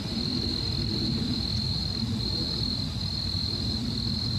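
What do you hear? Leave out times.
Crickets trilling in one steady high-pitched chorus, over a low background rumble.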